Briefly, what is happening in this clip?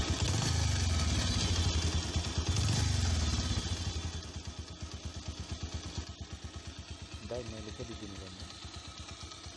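Motorcycle engine running with a fine, steady pulse.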